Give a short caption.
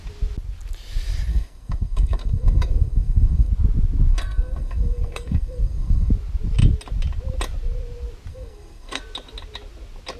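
Ratchet clicking in short irregular runs while a new spark plug is wound into a Mountfield HP164 lawnmower engine, over a low rumble.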